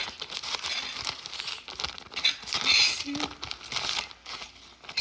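Clear plastic bag crinkling and crackling as it is pulled open and peeled off, in irregular bursts of rustle, loudest about three seconds in.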